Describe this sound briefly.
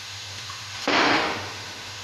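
Boondi deep-frying in groundnut oil in a metal kadai, a faint steady sizzle, while a slotted metal ladle stirs and scrapes through them a few times.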